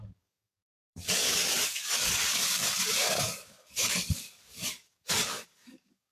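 Starter motor cranking the Peugeot 206's TU petrol engine without it catching: one long crank of about two and a half seconds, then three short bursts, on the first start attempt after its head gasket replacement.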